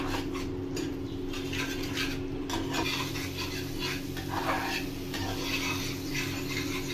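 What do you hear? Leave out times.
A metal spatula scraping and knocking against a metal pan, stirring thick masala paste over and over as it fries.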